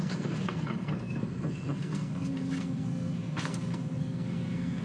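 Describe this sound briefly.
Excavator's diesel engine running steadily, heard from inside the cab, while the bucket digs and rips out a stump. Sharp cracks and snaps of roots and wood break over the drone again and again.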